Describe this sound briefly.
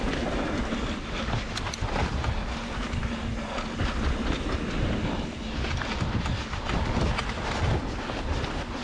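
Trek Slash 7 mountain bike descending a dirt flow trail at speed: wind rushing over the action-camera microphone, tyres rolling on dirt, and the bike rattling and clicking over bumps.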